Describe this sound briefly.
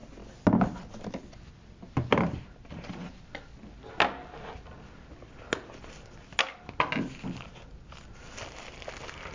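Packaging being handled: a plastic bag crinkling and rustling, with scattered knocks as a cardboard box and cables are moved and set down on a table.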